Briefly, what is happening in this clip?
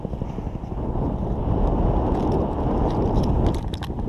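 Wind buffeting the microphone high up a sailboat mast, a steady rumble, with scattered clicks and rustles from hands wrapping tape around the jib furler fitting.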